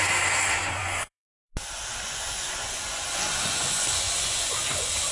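Steady hiss of a gas cutting torch at work on the rusted body of a Suzuki Carry, broken by about half a second of silence a second in.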